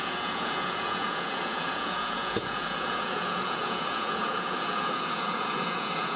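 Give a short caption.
Steady hiss of steam escaping from a standing GWR Manor class 4-6-0 steam locomotive, No. 7822 Foxcote Manor.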